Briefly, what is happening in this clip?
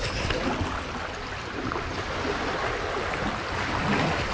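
Steady wash of seawater, with a few short clicks and knocks over it.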